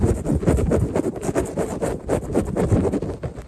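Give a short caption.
Fingertips rubbing, scratching and tapping right at a phone's microphone as a mimed head massage.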